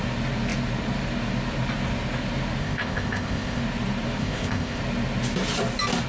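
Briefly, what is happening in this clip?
Vegetables frying in hot oil in a wok on a gas burner.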